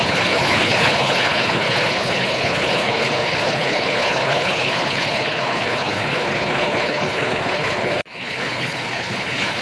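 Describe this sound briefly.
Ocean surf washing and breaking on the shore.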